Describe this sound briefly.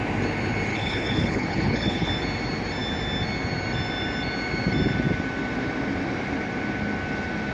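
Passenger train running along the platform.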